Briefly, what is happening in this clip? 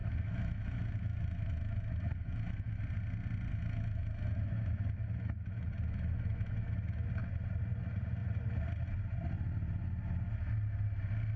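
Harley-Davidson Electra Glide's V-twin engine running steadily at cruising speed, with road noise, heard from on the moving motorcycle.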